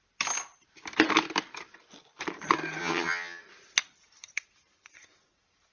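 Hand tools and short copper pipe offcuts with plastic push-fit caps clinking and clattering as they are rummaged through and lifted out of a tool bag: several bursts of rattling, then a single sharp knock.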